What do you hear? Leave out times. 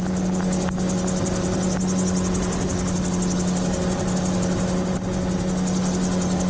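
MT-03 gyrocopter's engine and pusher propeller running steadily at climb power just after take-off, heard in the open cockpit.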